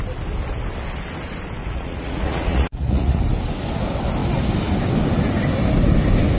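Ocean surf washing in and breaking on a sandy beach, a steady rush of foaming water, with wind buffeting the microphone. The sound drops out for an instant about two and a half seconds in.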